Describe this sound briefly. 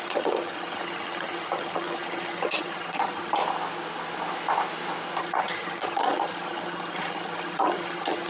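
Small steel bolts being fitted and screwed into a compression driver's metal housing: irregular light metallic clicks and taps of bolts and screwdriver tip on the metal parts.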